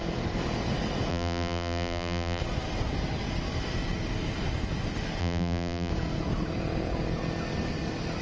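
Motorcycle engine running at steady revs while riding, under a steady rushing noise.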